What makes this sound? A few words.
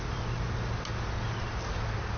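honey bees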